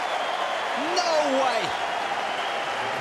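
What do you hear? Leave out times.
Tennis rally on a hard court: sharp ball strikes off rackets and shoe squeaks over a hushed stadium.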